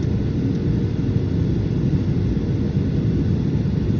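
Jet airliner cabin noise heard from inside the cabin during the descent to landing: a loud, steady low rumble of the engines and rushing air.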